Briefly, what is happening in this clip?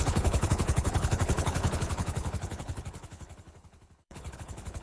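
Helicopter rotor thumping in a fast, even beat.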